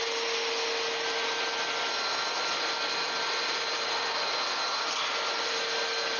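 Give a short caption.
Drum-type canister vacuum cleaner running steadily: a loud, even rushing noise of air through the hose, with a constant motor whine.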